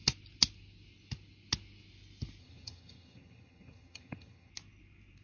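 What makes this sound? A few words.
walnut cracking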